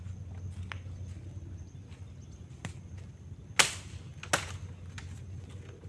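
Dry branches snapping as they are broken by hand: two sharp cracks less than a second apart about three and a half seconds in, the first the louder, with a few fainter twig cracks before them.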